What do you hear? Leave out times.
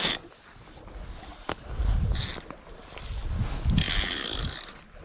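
Click-and-pawl fly reel ratcheting in several short bursts as fly line is pulled off the spool.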